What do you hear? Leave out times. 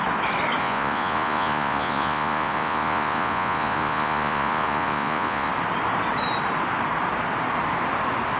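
Small birds chirping now and then over a steady background hiss.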